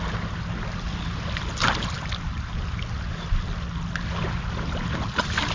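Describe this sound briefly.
Steady rushing of a flowing river, with occasional short clicks and rustles on top.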